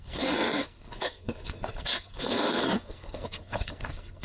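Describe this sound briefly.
Close-miked noodle slurping.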